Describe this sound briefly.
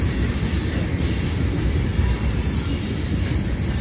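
Freight cars of a Kanawha River Railroad train, tank cars and covered hoppers, rolling steadily past on steel wheels with a continuous rumble.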